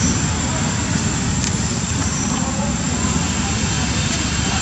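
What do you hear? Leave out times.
Forest ambience: a steady high insect drone over a low rumble.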